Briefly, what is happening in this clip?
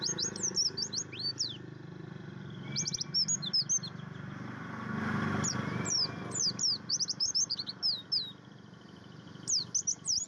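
Pleci buxtomi white-eye singing: several bursts of rapid, high, sweeping chirps, with a short steady whistled note now and then.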